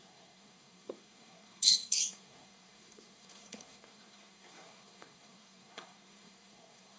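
A small dog gnawing a chew bone, with faint scattered clicks of teeth on the bone. About two seconds in come two loud, high squeaks a fraction of a second apart.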